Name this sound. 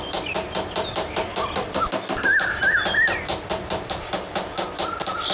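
hammer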